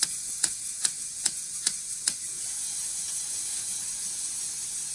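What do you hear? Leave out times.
Motor-driven LEGO Technic loom mechanism running.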